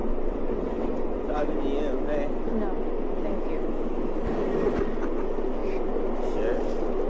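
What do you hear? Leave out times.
Steady running noise of a subway train heard from inside the carriage, with a few brief, indistinct voices over it.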